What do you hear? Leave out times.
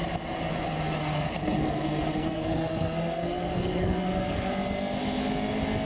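Race pickup truck's engine heard from inside its cab at racing speed.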